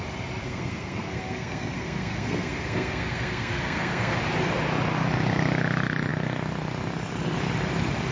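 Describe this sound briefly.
CAT 320D hydraulic excavator's six-cylinder diesel engine running steadily under work. Road vehicles pass close by several times.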